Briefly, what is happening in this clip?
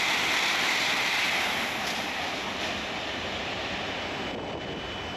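E7/W7 series Shinkansen running through the station at speed without stopping.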